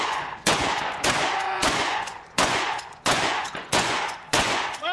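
Shotgun firing a rapid string of about eight shots, roughly one every two-thirds of a second, each a sharp crack with a short echoing tail.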